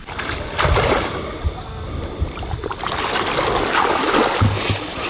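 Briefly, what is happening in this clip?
River water rushing and splashing, with a few soft low thumps, over a steady high chirr of insects.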